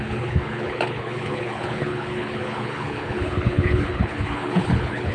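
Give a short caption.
Knocks and taps of a handheld karaoke microphone being handled and bumped against a tiled floor, over a steady hum.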